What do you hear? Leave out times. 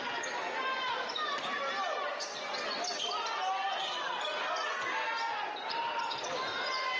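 Basketball being dribbled on a hardwood court over the steady chatter of a crowd in a large gym.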